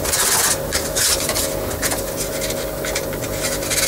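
Scratchy rubbing and scraping of hands working a small wooden block and magnesium rod on a tabletop. The strokes are loudest about half a second in, with a few shorter ones soon after, and pick up again near the end.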